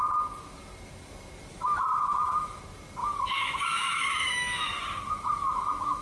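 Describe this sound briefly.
Caged zebra dove (perkutut) singing.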